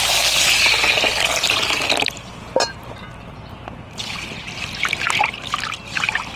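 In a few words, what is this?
pouring water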